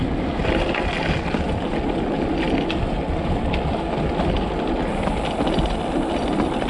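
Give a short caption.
Wind buffeting the microphone of a riding bicycle, over steady tyre rumble on the road surface.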